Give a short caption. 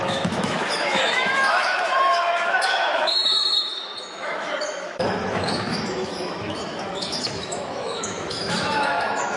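Basketball game in a gymnasium: a ball bouncing on the hardwood court amid the indistinct voices of players and spectators, echoing in the large hall.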